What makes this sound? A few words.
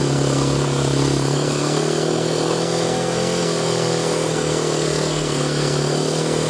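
ATV engine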